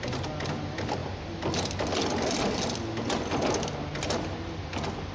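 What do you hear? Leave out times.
Tea bag packing machinery clattering.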